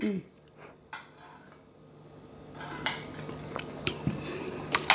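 Small ceramic teacup set down on the table with a sharp clink near the end, after a few quieter clinks of tableware.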